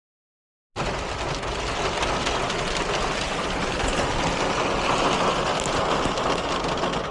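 Rain falling on a car's roof and windows, heard from inside the cabin as a steady, even hiss with a low rumble. It begins abruptly about half a second in, after silence.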